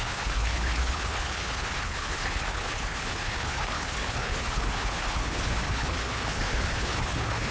Brussels, Quai à la Houille, the fountain